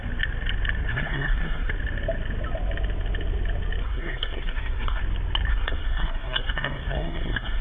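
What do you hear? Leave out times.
Muffled underwater ambience recorded through a camera's waterproof housing: a steady hiss and low hum with scattered faint clicks.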